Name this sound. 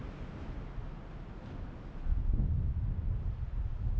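wind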